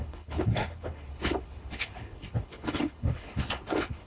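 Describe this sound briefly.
Small plastic toiletries and nail buffer blocks being handled and lifted out of a wooden drawer: irregular light clicks and knocks of items against each other and the wood.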